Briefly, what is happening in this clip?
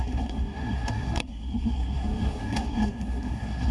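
Bobcat E10 mini excavator's diesel engine running steadily under load while digging out a palm stump, with a high hydraulic whine that wavers and breaks off and on, and a few sharp knocks.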